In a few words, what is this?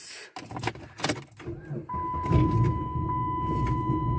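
car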